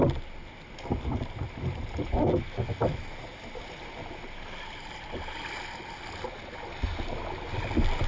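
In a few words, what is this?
kayak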